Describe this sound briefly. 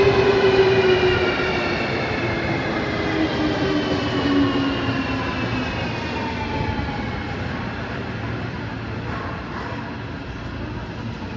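JR Kyushu 305 series electric train pulling into an underground station.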